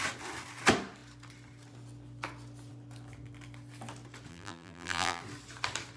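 Trading-card packaging being torn open and handled, with rustling and crinkling in short bursts and a sharp tap about a second in. A faint steady hum runs underneath.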